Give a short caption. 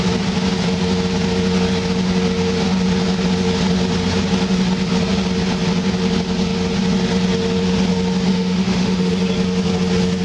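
Steady mechanical drone at constant speed, holding a low hum and a higher tone without change.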